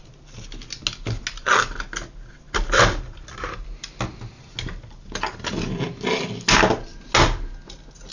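Sheet-metal chassis parts and a metal-cased power supply being handled and set down on a wooden tabletop: irregular clicks, taps and knocks, with two louder knocks near the end, over a faint low hum.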